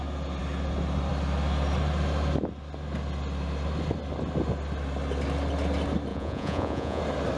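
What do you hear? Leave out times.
1999 Case 75XT skid steer's four-cylinder diesel engine running steadily, with scattered knocks as the machine works.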